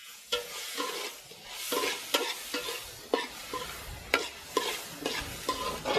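Metal spatula scraping and knocking against a wide metal pan about twice a second, stirring onions and tomatoes, over a steady frying sizzle.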